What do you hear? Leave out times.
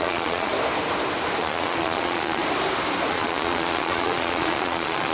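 Heavy storm rain falling steadily, an even hiss with no breaks.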